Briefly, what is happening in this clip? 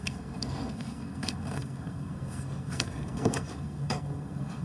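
Scattered small clicks and taps from a 1:64 die-cast model car being handled, over a steady low hum.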